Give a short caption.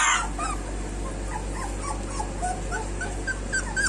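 Puppy crying in high-pitched whimpers and yelps, in quick runs of cries with pauses between them.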